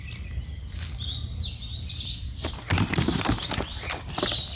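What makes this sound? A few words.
fish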